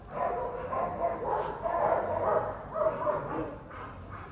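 Animals calling: a string of short pitched cries in quick succession, thinning out near the end.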